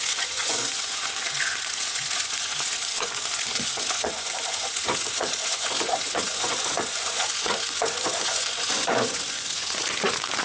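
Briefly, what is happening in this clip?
Sausages sizzling in a frying pan, turned with a wooden spoon that clicks and scrapes against the pan.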